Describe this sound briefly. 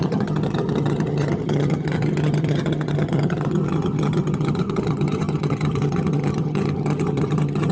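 Nitrous-equipped square-body Chevrolet Silverado drag truck's engine idling steadily.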